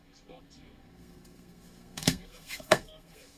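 Three sharp clacks of hard trading-card cases and a card box being handled and set down on a tabletop in the second half, the last the loudest, over a faint low steady hum.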